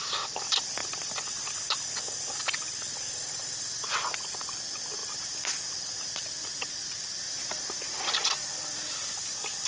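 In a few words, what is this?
chewing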